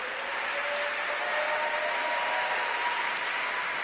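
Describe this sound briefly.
Audience applauding: a full round of clapping that starts suddenly, holds strong.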